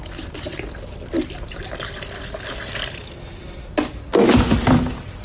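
A faint, crackly rustle, then a handful of loose material poured from the hands into a plastic waste bin, landing in a loud rattling burst about four and a half seconds in.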